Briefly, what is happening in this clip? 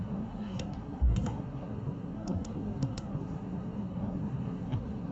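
Computer mouse clicking: faint, sharp button clicks, several in quick pairs, scattered through, over a steady low hum.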